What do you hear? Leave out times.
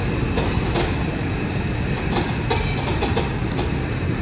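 R142 subway car running and slowing into a station, heard from inside the car: a steady low rumble of wheels on rail with a few faint clicks.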